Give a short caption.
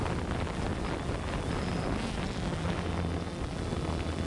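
Multirotor drone's motors and propellers humming steadily, heard from its own onboard camera, with the pitch shifting a little as it manoeuvres. Wind buffets the microphone.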